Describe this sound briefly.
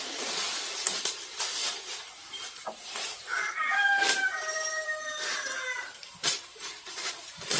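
A rooster crowing.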